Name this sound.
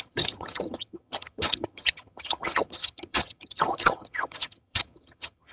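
monkey chewing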